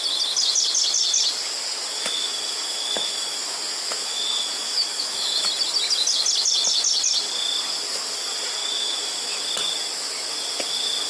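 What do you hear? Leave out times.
Insects chirring in chorus.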